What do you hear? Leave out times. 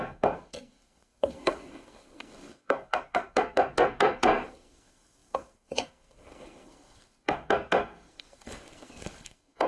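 Wood chisel paring a tenon: several short scraping strokes as it shaves the wood.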